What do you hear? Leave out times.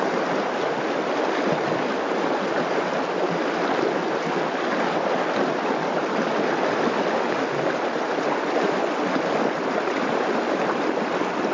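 Fast, shallow river water rushing steadily over a riffle of white water.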